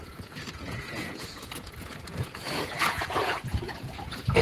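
Water trickling and splashing as hands work in a wet plastic-mesh lobster cage, with louder splashes about three seconds in and again near the end.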